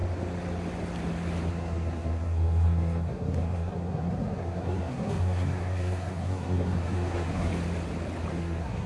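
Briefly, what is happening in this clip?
A boat's motor running steadily, a low even hum that dips now and then, with water washing past the hull in choppy waves and wind on the microphone.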